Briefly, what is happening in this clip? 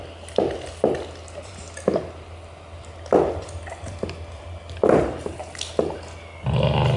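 Dog gnawing and crunching on a raw meaty bone against a tile floor, a run of irregular sharp cracks and clicks.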